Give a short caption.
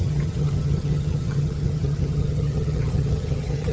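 Pickup truck engine running at low speed as the truck creeps forward along the road: a steady low drone with a rapid, even pulse.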